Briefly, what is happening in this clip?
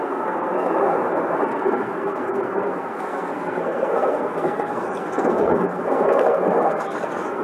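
Hankyu Kobe Line commuter train running, heard from inside the car.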